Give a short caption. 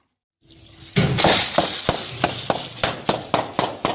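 Car tyre rolling over a row of sealed potato-chip packets, bursting them one after another.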